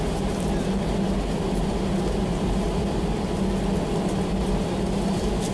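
Steady low drone and rumble of a jet airliner's engines and airframe heard from inside the cabin while it taxis at low power, with a constant hum under it and a few faint rattles near the end.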